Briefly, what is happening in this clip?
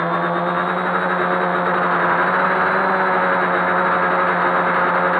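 Quadcopter's electric motors and propellers humming steadily in flight.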